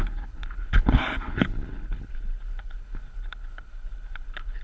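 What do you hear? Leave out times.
Small sailing boats being handled alongside a harbour wall: a steady low hum under frequent small knocks and scrapes of gear and hull.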